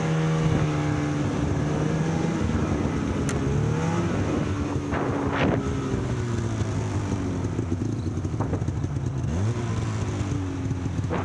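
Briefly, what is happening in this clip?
Snowmobile engine idling steadily.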